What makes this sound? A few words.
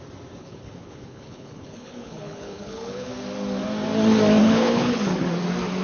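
race car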